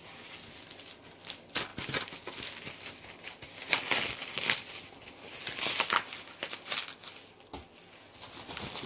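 Plastic wrapping crinkling as it is pulled off a set of paperback books by hand, in irregular crackles that are loudest about four seconds in.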